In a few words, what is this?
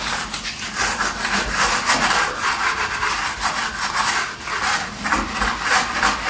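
scrubbing sponge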